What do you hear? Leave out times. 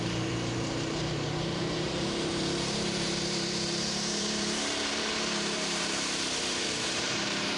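Pulling tractors' diesel engines running flat out while dragging a weight-transfer sled.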